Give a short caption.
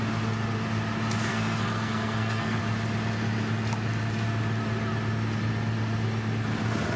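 Road-paving machinery running steadily.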